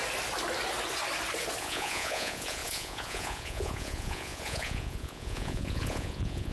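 Floodwater sloshing and splashing unevenly as someone wades through deep standing water, with a low rumble in the second half.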